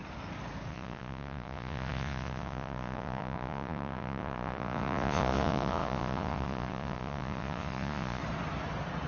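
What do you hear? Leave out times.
Road traffic: a steady rumble of vehicles on the road.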